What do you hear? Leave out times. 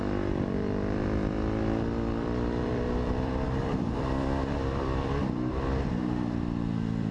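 Off-road motorcycle engine under way, its pitch rising and falling with the throttle.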